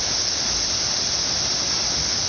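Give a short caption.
Water fountain: rings of vertical jets shooting up and splashing back into the pool, a steady rush of falling water.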